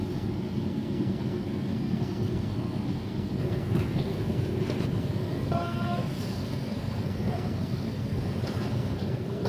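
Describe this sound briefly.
Busy restaurant kitchen noise: a steady mechanical rumble from the exhaust hood and gas-fired steamers, with steel plates and ladles clinking now and then and voices in the background.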